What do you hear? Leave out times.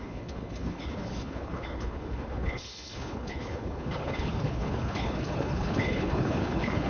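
A consist of GE four-axle diesel freight locomotives rolling slowly past.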